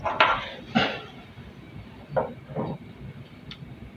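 Mostly quiet room tone with a few faint, brief knocks and rustles of hand handling, the loudest about a second in.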